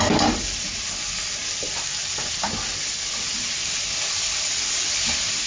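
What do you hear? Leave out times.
Prawns, onions and just-added frozen peas sizzling steadily in a hot oiled frying pan.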